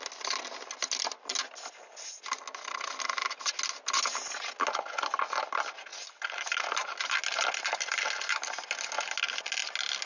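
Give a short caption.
Irregular clicks and light metallic clinks of small hardware being handled: bolts and nuts set down on a metal router table insert plate and a screwdriver working its screws.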